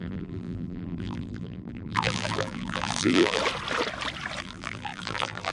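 Water splashing at the surface as a sheepshead is released by hand over the side of a boat. The splashing starts about one and a half seconds in and dies down near the end.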